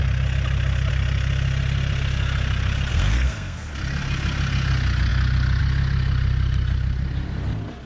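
Land Rover Discovery 2's Td5 five-cylinder turbodiesel running steadily as the 4x4 climbs a steep dirt bank, with a brief loud thump about three and a half seconds in. The engine fades away near the end.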